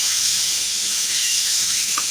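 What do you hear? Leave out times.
Washed chicken pieces and green peas sizzling in hot oil in a pan, a steady watery hiss, with a metal ladle scraping and knocking against the pan a few times as they are stirred.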